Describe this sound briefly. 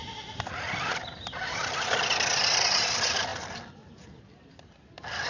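Toy remote-control stunt car's small electric motors and gearboxes whining as it drives over dirt, in three spells.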